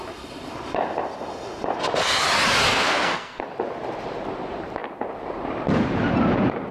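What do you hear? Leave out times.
Fireworks: a few sharp cracks.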